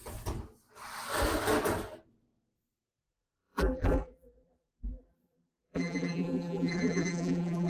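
Metal sheet pan and rack clattering as they slide into a combi oven, a knock about four seconds in, then a ThermoPro probe thermometer beeping in short groups about once a second over the steady whir of the oven's convection fan: its alarm signalling that the brisket has reached the 195°F target temperature.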